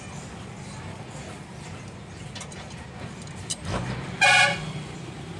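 A vehicle horn gives one short toot about four seconds in, over a steady low hum.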